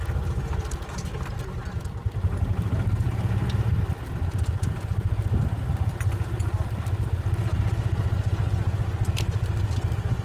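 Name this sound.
golf cart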